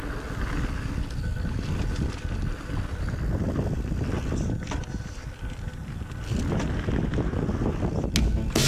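Wind buffeting an action camera's microphone while riding an Intense Primer mountain bike down a dirt trail, with the rumble and rattle of the bike over rough ground.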